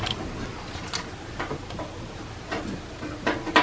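Light, irregular metal clicks and taps as a stainless flue pipe is fastened to the top of a steel camping wood stove with a screwdriver, about six in all, the loudest near the end.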